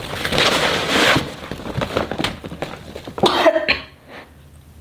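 Reusable shopping bag and its plastic stiffener sheet rustling and crinkling as the sheet is pushed inside and the bag is handled, with a few clicks, then one short loud burst about three and a half seconds in.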